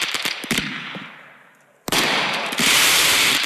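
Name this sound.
firework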